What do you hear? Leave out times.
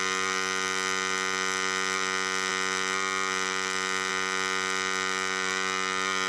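MIG welding arc burning continuously as a DIY CNC welder lays a bead, heard as a steady, even electrical hum that holds one level throughout.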